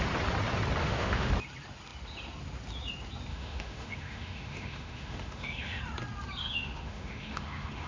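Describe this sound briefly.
Steady rain falling in the forest while birds chirp in short repeated calls.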